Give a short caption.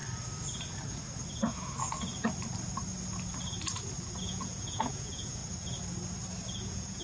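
Insects droning steadily.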